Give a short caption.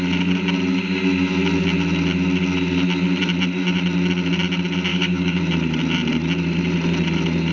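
Quadcopter drone's electric motors and propellers buzzing loudly and steadily, close to the microphone because the camera rides on the drone.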